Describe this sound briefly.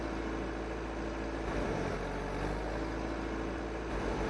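Motor vehicle engine running and revving, most likely an engine sound laid over toy trucks.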